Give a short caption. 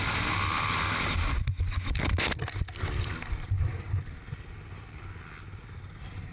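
Dirt bike running at speed with heavy wind rush on the onboard camera.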